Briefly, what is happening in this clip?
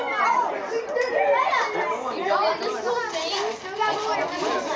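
Several children's voices talking over one another, an indistinct chatter with no clear words.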